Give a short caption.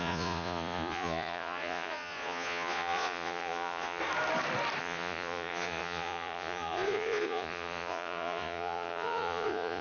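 A basketball bouncing on a hardwood gym floor during play, with players and spectators talking and calling out, echoing in a large gymnasium.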